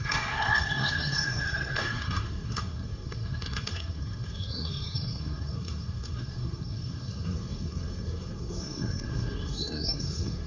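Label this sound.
rooster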